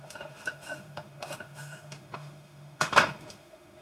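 Small clicks and rattles of makeup items, such as a brow pencil, being picked up and handled, with a louder clatter about three seconds in.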